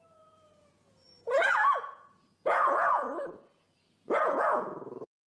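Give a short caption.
Dachshund puppy yapping and howling: a high yelp that falls in pitch, a faint whine.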